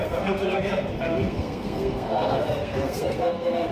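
A man speaking indistinctly over a loud, steady background noise.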